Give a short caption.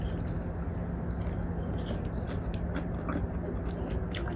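A person chewing mouthfuls of soft cheese-and-cream kimchi fried rice, with scattered small mouth clicks and spoon sounds, over a steady low hum.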